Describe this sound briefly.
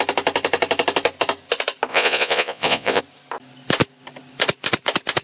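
Pneumatic nail gun firing into pine slats.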